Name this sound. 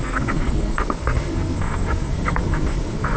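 pen writing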